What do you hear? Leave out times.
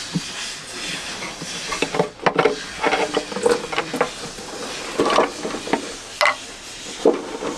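Hand work on the rocker (valve) cover of a V8 turbo diesel: repeated metallic clicks, knocks and scrapes as its knob nuts are undone and the cover is worked loose and lifted off.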